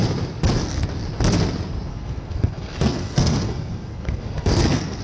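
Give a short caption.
Aerial firework shells bursting overhead.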